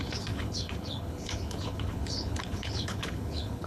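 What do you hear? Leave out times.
Typing on a computer keyboard: a run of irregular key clicks as a phrase is typed, over a steady low hum.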